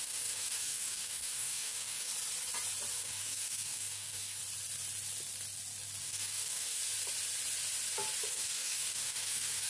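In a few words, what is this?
stir-frying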